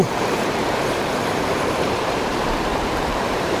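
Steady rush of a river running over rocks and boulders.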